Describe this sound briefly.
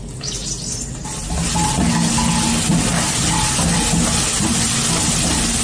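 A few light knocks and scrapes of a wooden spoon in an aluminium pot of heating pork lard.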